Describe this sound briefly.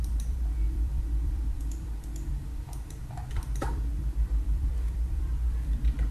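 Computer keyboard keys and mouse buttons clicking irregularly, a few taps at a time, over a steady low hum.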